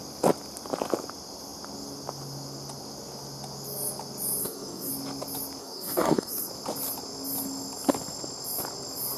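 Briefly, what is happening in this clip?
Insects calling in the trailside brush.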